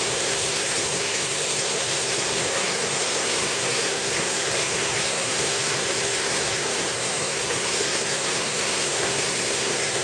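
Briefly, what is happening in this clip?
Mountain headwater stream rushing down a small cascade over bedrock: a steady, loud rush of water.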